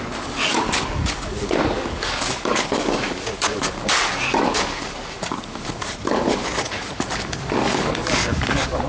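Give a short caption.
Tennis play: sharp pops of a tennis ball struck by rackets and bouncing on the court, with footsteps and voices around the court.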